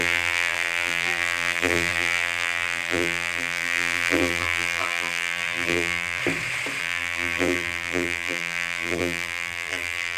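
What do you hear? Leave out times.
Sliced tomatoes sizzling in hot oil with fried onions and ginger-garlic paste in a karahi.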